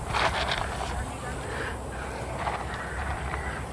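A low rumble of wind on the microphone, with faint rustling and scraping in the first second.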